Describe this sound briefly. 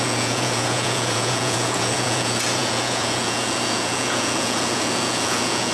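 Steady, loud whir and low hum of commercial kitchen fans close to the oven.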